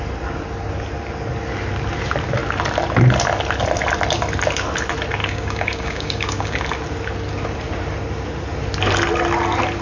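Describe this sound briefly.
Water streaming and dripping back into a pot as boiled cassava leaves are lifted out of their cooking water.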